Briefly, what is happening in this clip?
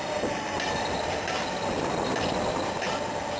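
Hastings diesel-electric multiple unit 1001's green coaches rolling past, wheels clicking irregularly over rail joints.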